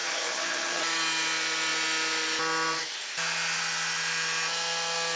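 Electric angle grinder running at speed, its sanding disc grinding the edge of a thin carbon-fibre hood: a steady motor whine over a gritty rasp. It cuts out briefly about two and a half seconds in, then picks straight up again.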